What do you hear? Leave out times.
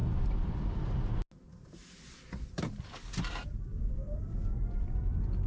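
Cabin road and tyre noise from a Hyundai Ioniq 5 AWD electric car during an acceleration run: a loud, steady low rumble.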